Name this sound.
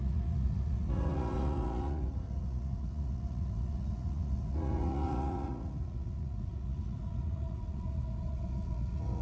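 train horn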